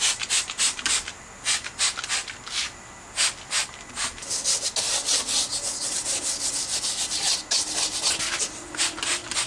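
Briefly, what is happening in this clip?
A microfiber towel rubbed over a car's interior door panel in quick, short strokes.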